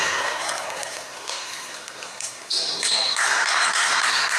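Basketball game on an indoor court: a ball bouncing, with sneakers squeaking on the floor starting about two and a half seconds in, among repeated knocks from the ball and footsteps.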